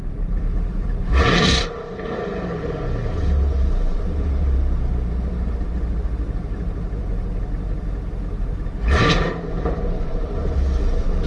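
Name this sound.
car exhaust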